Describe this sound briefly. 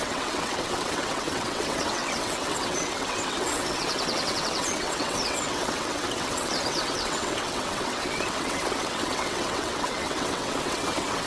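Steady sound of running stream water.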